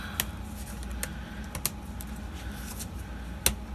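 Irregular sharp clicks and light handling noise as a snap-in plastic ruler is worked loose from a planner's metal spiral binding, fingers and plastic knocking against the rings. The loudest click comes near the end.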